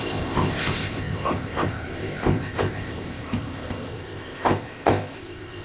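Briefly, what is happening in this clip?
Hankyu 7000 series electric train passing close over a level crossing, its wheels clattering over the rail joints, with the crossing's warning bell ringing at a steady beat.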